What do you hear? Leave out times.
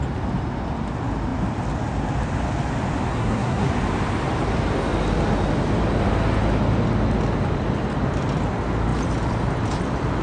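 City street traffic.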